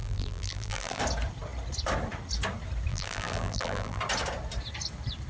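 Several short rustling swishes as a long fishing rod is handled, with small birds chirping faintly and a low rumble underneath.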